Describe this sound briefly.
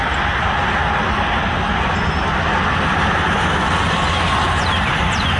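Steady rumble of road traffic.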